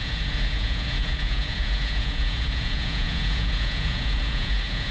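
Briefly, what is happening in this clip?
Motorcycle riding steadily at highway speed, heard from a GoPro on the rider: wind buffets the microphone as a deep, unbroken rumble, over a steady engine hum and road hiss.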